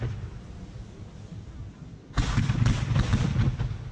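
Fireworks going off: the crackling of one volley dies away, then about two and a half seconds in a new volley of sharp bangs and crackles starts suddenly and fades over about a second.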